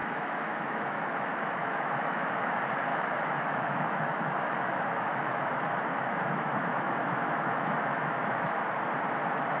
Emmerthal, Germany NUCLEAR POWER PLANT (Grohnde) - SOUND RECORDINGS OF NUCLEAR POWER PLANT (Grohnde)
A sound recordings of the Power Plant from the right side of the Weser river. A distance from my location to the Power Plant was around 500m. I used a narrow band microphone for recordings where the microphone is pointing at. Some birds were flying around me, which are also hearable inside the recording.
ZOOM H4n PRO Handheld Recorder
AT 897 Microphone
Niedersachsen, Deutschland, 22 October, ~15:00